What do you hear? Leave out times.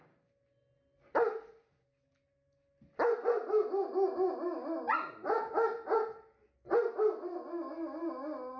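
German Shepherds howling and yelping in long, wavering, pulsing stretches with short breaks between them, the pitch sliding up and down in places. It is an anxious reaction to tornado sirens.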